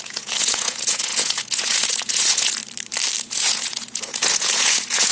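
Clear plastic wrapper crinkling irregularly as a foam squishy toy inside it is squeezed and handled.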